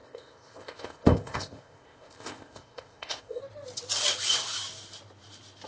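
A slatted Venetian blind being let down: a few clicks and knocks, then about a second of rattling slats and cord near the end.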